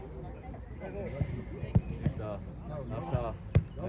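A football kicked twice on an artificial turf pitch: two sharp thuds about two seconds apart, the second slightly before the end, with players' distant shouts between.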